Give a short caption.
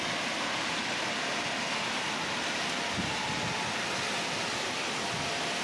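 Steady, even hiss of wet-weather city ambience, with a few soft low thumps.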